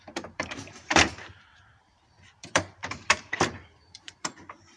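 Railway ground frame levers being worked by hand: a series of metal clunks and clicks as the lever catches release and the levers move over in the frame, the loudest a little over a second in and a quicker cluster about three seconds in.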